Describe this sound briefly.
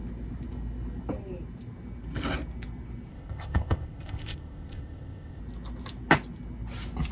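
Scattered small clicks and taps of a circuit board and small metal hardware being handled on a cutting mat.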